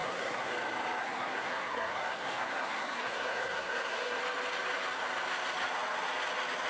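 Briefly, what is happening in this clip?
Trauma helicopter flying low overhead and moving away.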